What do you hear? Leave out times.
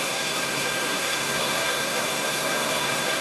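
Steady turbine whine with many high tones from an AH-64 Apache running on the ground.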